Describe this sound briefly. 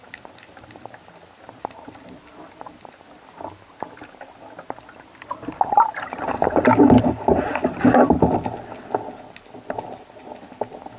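Underwater sound picked up by a submerged camera: a faint steady crackle of small clicks.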